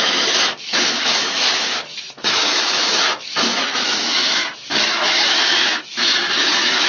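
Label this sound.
water sprayer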